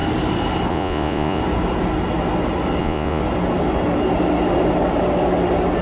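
Pittsburgh light-rail subway car running, heard from inside the car: a steady loud rumble of wheels on rails with a faint low hum.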